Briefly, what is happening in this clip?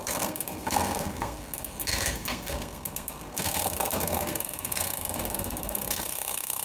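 Bicycle being worked on: quick ratcheting clicks and light clatter of metal parts and tools.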